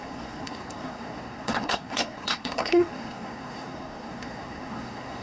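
Small makeup items clattering as they are handled: a quick run of sharp clicks and knocks about a second in, lasting about a second and a half.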